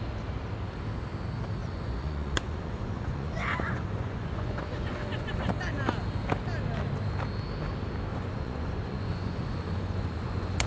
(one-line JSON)
{"title": "Sec., Huanhe W. Rd., Banqiao Dist., New Taipei City - Next to the baseball field", "date": "2012-01-19 14:22:00", "description": "Next to the baseball field\nRode NT4+Zoom H4n", "latitude": "25.02", "longitude": "121.49", "altitude": "15", "timezone": "Asia/Taipei"}